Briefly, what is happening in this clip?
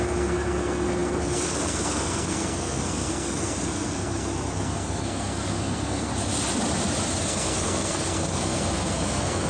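Tractor engine running steadily to drive a paddy thresher.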